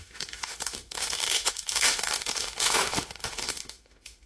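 A trading-card pack wrapper torn open and crinkled by hand, a dense run of crackling that is loudest in the middle and dies away shortly before the end.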